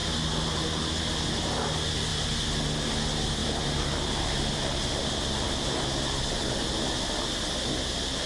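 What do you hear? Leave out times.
Dense chorus of insects droning steadily at a high pitch.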